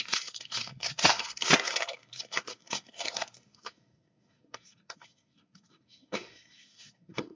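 Foil wrapper of an Upper Deck SPx hockey card pack being torn open and crinkled for about the first three seconds. Then come a handful of short, sharp flicks and slides as the cards are thumbed through.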